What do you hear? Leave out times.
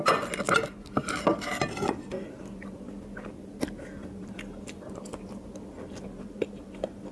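Ceramic plates and bowls clinking and clattering on a table, in a few short clusters of sharp knocks, as biryani is eaten by hand. A steady low hum runs underneath.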